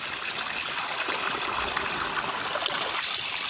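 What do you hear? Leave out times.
A small stream of water running and trickling over rocks and gravel, a steady rush.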